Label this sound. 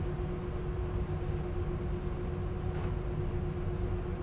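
laundry machinery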